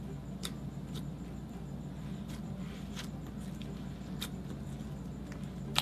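Clear slime mixed with glitter being pressed and kneaded by hand, giving scattered sharp clicks and pops, the loudest near the end, over a steady low background hum.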